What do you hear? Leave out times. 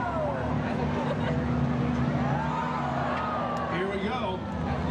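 Several small front-wheel-drive race cars running around a track, engines revving, their rear skid plates scraping along the asphalt, over constant crowd voices and shouts.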